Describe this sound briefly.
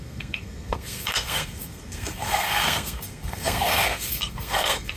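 Slicker brush raking through a cat's belly fur in a series of soft scratchy strokes, with a few light clicks between them.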